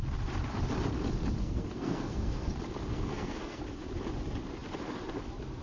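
Wind noise rumbling on the camera microphone, mixed with a snowboard sliding and scraping over packed snow.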